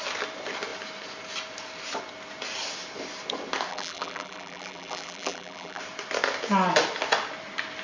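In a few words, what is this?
paper trimmer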